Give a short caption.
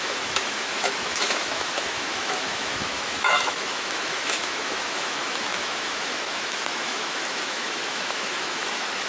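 Steady rushing of a nearby river, with a few sharp clicks and knocks over it.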